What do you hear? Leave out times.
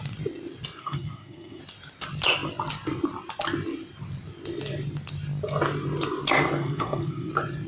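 Close-up eating sounds: chewing and lip-smacking on boiled blue crab, with many sharp cracks and clicks as the crab's shell is pulled apart by hand.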